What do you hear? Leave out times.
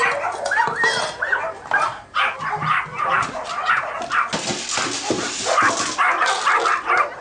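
Dogs yapping, barking and whimpering over and over.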